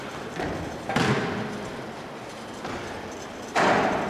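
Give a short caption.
Basketball thudding on a hardwood gym floor and players' footfalls, about ten separate impacts, each ringing on in the large hall.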